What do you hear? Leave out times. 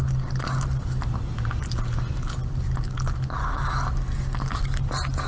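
Yorkshire terrier licking and smacking its lips on a mouthful of whipped cream, a run of small wet clicks close to a microphone over a steady low hum.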